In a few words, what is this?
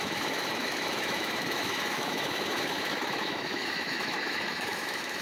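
mini bike engine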